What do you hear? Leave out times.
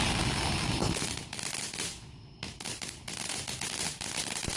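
Dominator Dante's Peak firework fountain spraying sparks.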